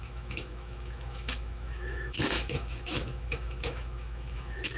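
A few short crisp rustles and clicks, a cluster about two and a half seconds in and single ones later, from hands pushing a stiff poly burlap petal and its zip tie into a wreath board.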